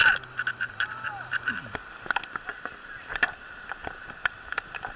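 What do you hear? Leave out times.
Whitewater of a river rapid rushing steadily, close up, with frequent sharp knocks and splashes as the raft sits pinned against a boulder.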